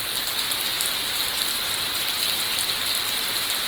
青蛙ㄚ 婆的家, 埔里鎮桃米里 - Rain
Rain
Binaural recordings
Sony PCM D100+ Soundman OKM II